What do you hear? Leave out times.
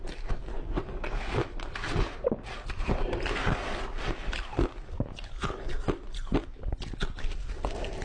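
Soft shaved ice being chewed: dense, rapid crunching with no pause.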